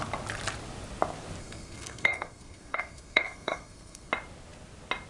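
Wooden spatula scraping diced mushrooms out of a dark glass bowl into a pot of soup, then knocking against the bowl about six times in the second half, each knock with a short glassy ring.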